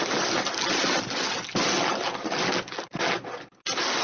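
Plastic packing material crinkling and rustling as it is pulled out of a cardboard box, in loud, continuous, irregular handling with a couple of brief pauses near the end.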